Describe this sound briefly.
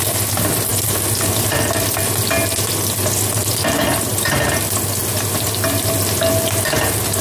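Chopped garlic and onions sizzling in hot oil in a pot, while a spatula stirs them, scraping and knocking against the pot at irregular moments. The onions and garlic are being browned.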